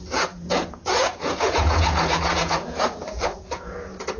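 Flour being rubbed by hand through a stainless-steel wire-mesh sieve. It makes repeated raspy scraping strokes, about two or three a second, that grow fainter near the end.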